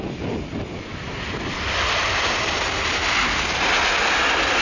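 Boeing 787-9 airliner's jet engines during the landing rollout just after touchdown: a continuous rushing jet noise that grows louder and hissier about two seconds in.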